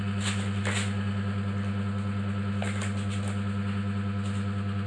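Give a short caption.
Kitten playing at a plastic ball-track tower toy on a plastic sheet: scattered light clicks and rustles.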